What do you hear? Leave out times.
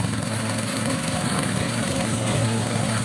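Engine of a remote-control tracked orchard sprayer running steadily as the machine drives along.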